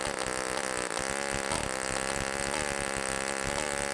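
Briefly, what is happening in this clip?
NR-200 miniature water-cooled two-cylinder four-stroke gasoline engine running fast with a high buzzing note, its speed hunting up and down.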